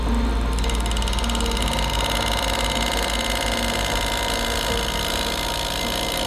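Wood lathe running with a steady motor hum while a bowl gouge cuts the spinning wood, a dense cutting hiss that builds about half a second in.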